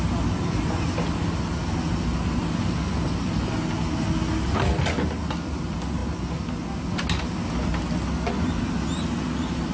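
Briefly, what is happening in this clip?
JCB backhoe loader's diesel engine running under load while the backhoe arm digs and swings.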